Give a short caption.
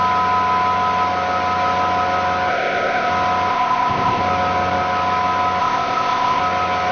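Vacuum truck's pump drawing liquid up a suction hose out of a floor pit: a loud, steady drone with a high whine of several steady tones.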